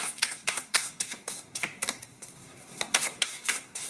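Tarot cards being shuffled by hand: an irregular run of sharp, crisp card slaps and snaps, a few a second.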